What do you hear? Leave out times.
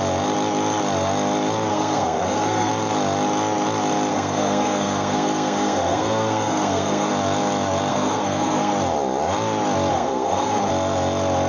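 Small chainsaw cutting into an areca palm stump, its engine pitch rising and falling over and over as the chain bites and eases.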